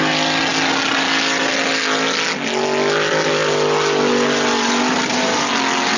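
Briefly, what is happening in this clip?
Tube-frame off-road buggy's engine revving hard as it races round a dirt course, the pitch climbing and falling again and again as it accelerates and backs off.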